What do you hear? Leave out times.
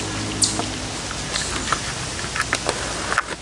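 Cairn terrier chewing and smacking its lips over a tomato it has just eaten: scattered soft, wet mouth clicks.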